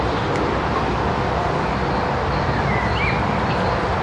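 Steady outdoor background hiss with a faint bird chirp about three seconds in.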